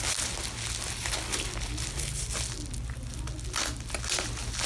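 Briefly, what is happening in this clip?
Packaging unwrapped by hand: a padded mailer and the clear plastic wrap around a phone crinkling and tearing in irregular stretches.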